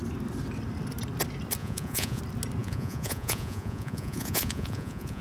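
Sharp, irregular clicks and scrapes from kindling being handled and worked by a small wood stove with a fire burning in it, over a low steady rumble.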